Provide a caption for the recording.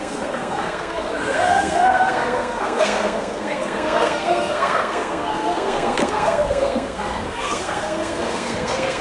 Soundscapes > Urban
Eindhoven public library, point 4 / / / 11:00 - 11:05 . ...Wednesday November 12 2025!! Recorded with my ZOOM H5 Frequent sounds: Sounds from the cafe bleeding through, conversations, giggles and chairs shuffling.
field, ambient, atmophere, recording